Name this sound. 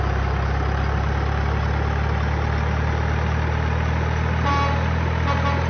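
truck engine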